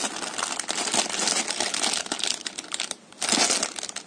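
Thin clear plastic bags crinkling as the cables sealed in them are handled and turned over. The crackling pauses briefly about three seconds in, then starts again.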